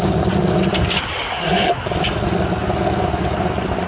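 A dog growling in a low, rough, drawn-out rumble while being brushed, breaking off briefly twice.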